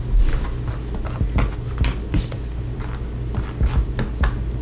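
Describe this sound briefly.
Loose cork jigsaw puzzle pieces being sifted and slid across a tabletop by hand: scattered, irregular soft clicks and scratches.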